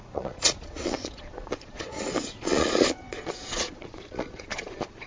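Close-up eating sounds of a mouthful of mala-sauce mixed noodles being slurped in and chewed, with wet, noisy mouth sounds. There are two short slurps in the first second or so, then a longer, louder stretch from about two to four seconds in.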